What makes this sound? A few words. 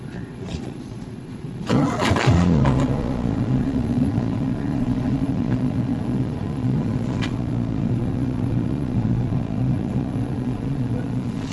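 car engine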